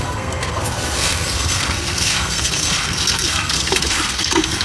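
Hand mixing chopped ingredients with wet spice masala in a steel bowl: a wet rustling and scraping with scattered small clicks, denser in the second half. Under it runs a steady low rumble of street noise.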